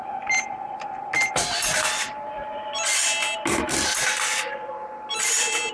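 CRT-571 card dispenser running a stress test, its feed mechanism whirring in repeated bursts about every two seconds as it encodes, verifies and pushes out plastic cards one after another. Each burst carries a sharp click. The loudest clicks come about a third of the way in and again near the end.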